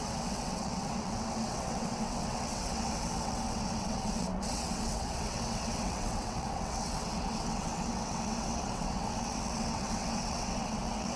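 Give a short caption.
Air spray gun hissing as paint is sprayed, over a steady low drone.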